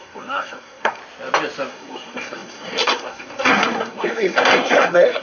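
Tableware clinking at a dinner table: a few sharp clinks of cutlery, plates or glasses, with men's voices talking over it in the second half.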